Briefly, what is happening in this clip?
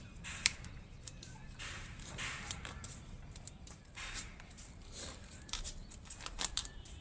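Hands working the soil in a small bonsai pot.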